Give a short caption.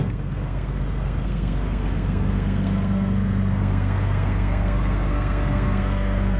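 Engine of farm machinery running steadily.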